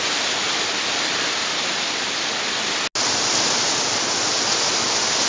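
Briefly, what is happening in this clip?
Heavy typhoon rain and strong wind: a loud, dense, steady rush of noise.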